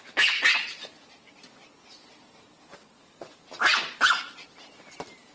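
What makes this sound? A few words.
dog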